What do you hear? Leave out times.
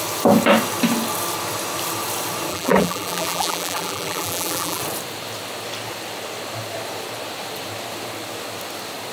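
Seafood-counter work sounds.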